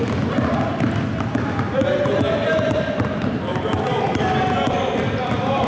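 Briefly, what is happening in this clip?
Many basketballs being dribbled at once on a hardwood gym floor, a dense patter of bounces, with overlapping indistinct voices of girls and coaches underneath.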